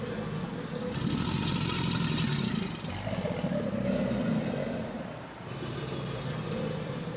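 American alligators bellowing: deep rumbling roars that swell and fade one after another, the loudest about a second in.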